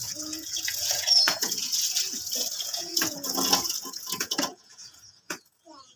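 Water from a wall tap running and splashing as a plastic jug is rinsed under it; the tap is turned off and the flow stops suddenly about four and a half seconds in.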